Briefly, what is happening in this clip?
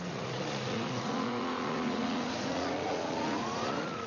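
Several demolition derby cars' engines running and revving against each other, with a few knocks of cars hitting.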